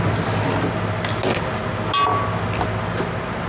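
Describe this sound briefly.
Arno Silence Force fan's motor humming steadily while powered but not turning. The stalled motor points to a seized shaft bushing or a failed start capacitor, both of which the repairman suspects. A few light clicks and taps sound over the hum.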